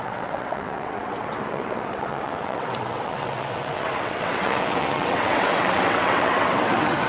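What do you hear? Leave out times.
A road vehicle passing by.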